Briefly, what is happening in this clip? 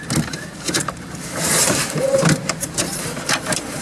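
Irregular plastic-and-metal clicks, knocks and scrapes of a JVC car stereo receiver in its mounting bracket being pushed and worked into a dashboard opening.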